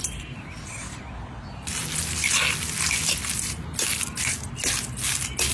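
Spoon stirring a thick chicken and cream-cheese mixture in a glass bowl: wet squishing strokes with a few sharp clicks of the spoon against the bowl, starting about one and a half seconds in.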